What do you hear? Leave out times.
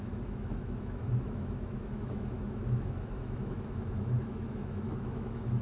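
Steady low road and tyre rumble of a car driving on wet roads in the rain, heard from inside the car.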